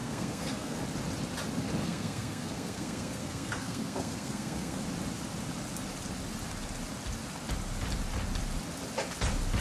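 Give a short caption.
Heavy rain pouring steadily in a thunderstorm.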